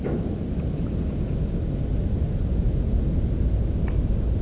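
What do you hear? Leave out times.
Steady low rumble of wind buffeting the camera's microphone.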